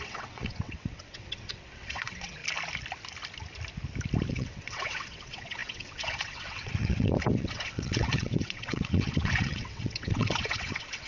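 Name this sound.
water splashing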